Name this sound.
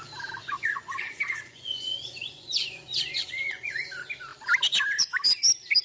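shama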